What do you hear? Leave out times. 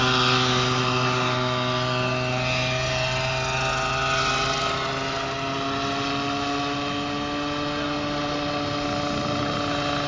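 Large radio-controlled scale model Bell 47G helicopter in flight, its rotor and engine giving a steady whine of several tones that bend slightly in pitch as it moves.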